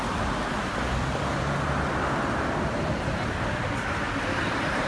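Street traffic passing: a steady rumble of cars, with one vehicle's engine hum strongest between about one and two and a half seconds in.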